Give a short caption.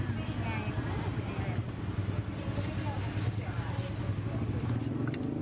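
Street ambience.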